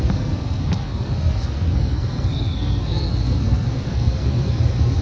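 Steady low outdoor background rumble, with two short faint high chirps about two seconds in. A half-second gap of silence comes right at the start.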